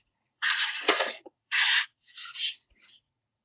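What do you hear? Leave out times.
Handling sounds of a small mSATA SSD card and its SATA adapter board being lined up by hand.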